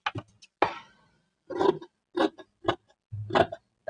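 Large steel tailor's shears cutting through blouse fabric on a table: a knock about a second in, then a run of short snips, about two a second.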